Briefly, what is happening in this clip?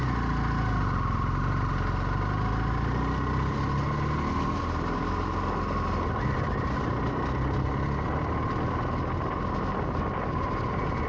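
BMW R1250GS boxer-twin motorcycle engine running steadily while riding.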